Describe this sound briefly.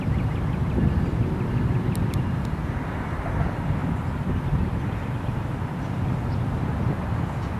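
Diesel freight locomotive's multi-chime air horn sounding the grade-crossing signal: two long blasts, one short and a final long blast, over the low rumble of the locomotives' diesel engines. After the horn stops, the steady engine rumble carries on as the locomotives pass.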